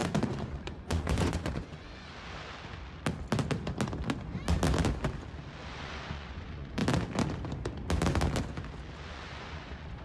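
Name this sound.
fireworks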